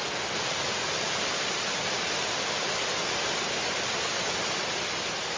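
Fast, turbulent river water rushing through the open gates of a canal intake structure: a loud, steady roar of churning white water.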